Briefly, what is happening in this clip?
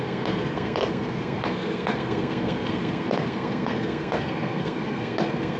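Marbles clicking against a plastic marble-solitaire board as they are jumped, lifted out and set down in the rim groove.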